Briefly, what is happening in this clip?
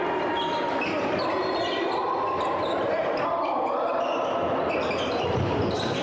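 Live game sound in a large echoing gym: a basketball bouncing on the hardwood court, amid the voices of players and spectators.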